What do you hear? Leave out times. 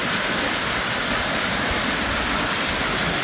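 Steady rushing of the Gostiljski waterfall, water pouring down a rock face into the pool below.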